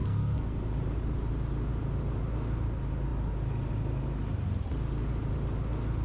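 Motorcycle engine running steadily as the bike rolls slowly, a low rumble with no change in pitch.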